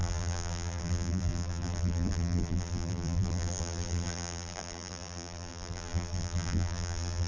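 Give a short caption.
Wind buffeting the microphone of a camera moving fast downhill, with the hiss and scrape of sliding over packed snow.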